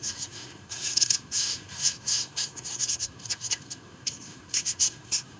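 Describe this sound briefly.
Hand sanding of a wooden form.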